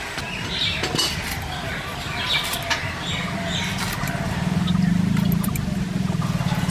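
Bitter gourd being cut on a boti, a fixed upright kitchen blade, with one sharp crack about half a second in and small cutting clicks. From about halfway a low rumble rises and becomes the loudest sound.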